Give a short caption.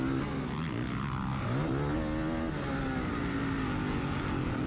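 Motocross bike engine running hard, revving up and down over and over as the throttle is worked, with wind buffeting underneath.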